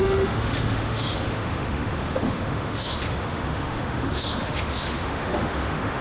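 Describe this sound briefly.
Outdoor street ambience: a steady low background hum with a bird chirping briefly several times.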